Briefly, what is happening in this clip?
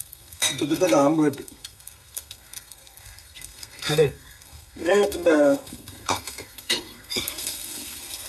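Egg-coated bread frying on a flat tawa with a steady sizzle, with a metal spatula scraping and clicking against the pan; a voice speaks in short bursts.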